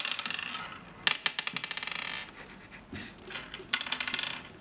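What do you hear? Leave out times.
Oware seeds clicking and clattering into the hollowed pits of a wooden oware board as they are picked up and sown one by one.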